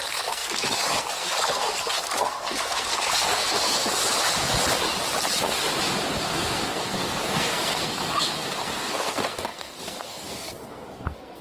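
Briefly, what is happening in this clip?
Whitewater of a breaking wave rushing and splashing over a handheld phone in the surf, loud and churning right at the microphone.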